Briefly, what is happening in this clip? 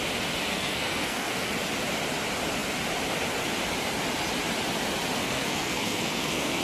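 Steady rush of a mountain waterfall and its rocky stream, water pouring and tumbling over stones.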